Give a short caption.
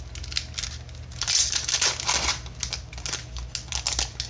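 Foil wrapper of a Magic: The Gathering booster pack being torn open and crinkled by hand.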